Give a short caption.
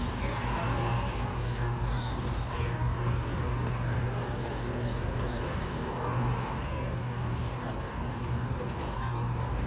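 Insects, such as crickets, trill steadily over a low, steady hum.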